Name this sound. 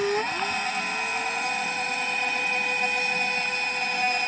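RC boat motor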